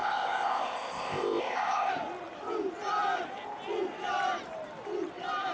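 Men shouting and yelling in celebration of a goal just scored: a long held shout, then a run of short repeated shouts over background crowd noise.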